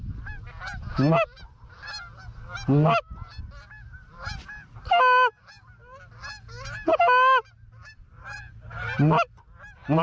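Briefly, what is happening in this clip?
A flock of Canada geese honking continuously overhead, answered by about ten loud, close goose calls that each break sharply up in pitch from a low note, the hunters calling to the flock.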